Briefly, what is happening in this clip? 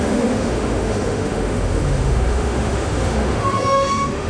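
Inside a GSRTC bus cab: the diesel engine running and the bus rolling along a rough road, its body and fittings rattling.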